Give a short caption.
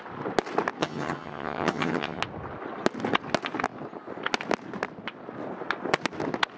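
Professional fireworks display going off in a dense, continuous barrage.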